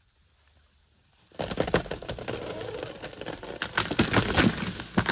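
An African elephant breaking a tree: about one and a half seconds in, a sudden burst of wood cracking and snapping with rustling leaves, going on for about four seconds with the sharpest cracks near the end.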